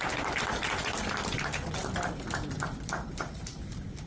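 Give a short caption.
Audience applauding: dense clapping that thins out to scattered claps.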